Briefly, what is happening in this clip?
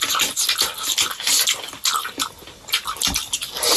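People biting and chewing crisp raw cucumber slices close to the microphone: a run of many short, sharp wet crunches and mouth clicks.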